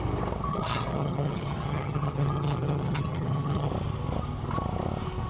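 Police motorcycle engine running at low speed, heard close from a camera mounted on the bike. The engine note shifts as the throttle is worked and is strongest about halfway through.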